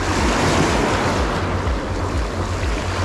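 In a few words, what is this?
ocean waves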